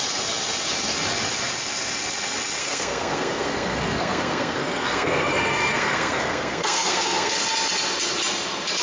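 Industrial robots arc-welding a car bumper beam: a steady hiss of the welding arcs amid machine noise, the sound shifting abruptly a few times, with a brief whine about halfway through and a steady tone near the end.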